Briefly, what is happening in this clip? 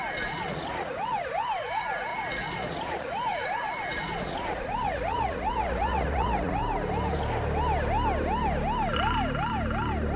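Emergency-vehicle siren in a fast yelp.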